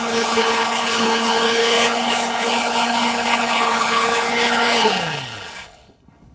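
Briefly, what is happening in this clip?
Oscillating multi-tool with a pointed sanding pad grinding flaky rust and scale off a steel battery tray.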